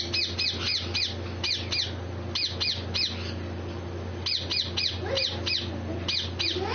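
Sun conures screeching: rapid series of harsh, high-pitched calls, several to a burst, with short pauses between bursts. A steady low hum runs underneath.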